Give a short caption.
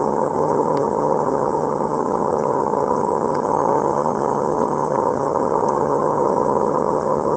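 Steady, muffled rushing water noise heard through a camera submerged in shallow sea water.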